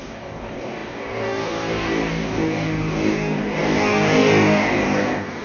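A motor vehicle passing close by: its engine hum builds over a few seconds, is loudest shortly before the end, then fades quickly.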